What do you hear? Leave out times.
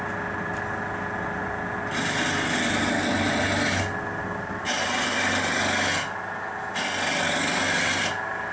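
Wood lathe turning a mallet blank while a hand-held gouge cuts the spinning wood: a rough, continuous scraping hiss of the cut over a steady machine hum.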